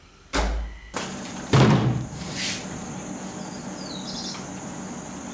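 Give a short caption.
A door being shut.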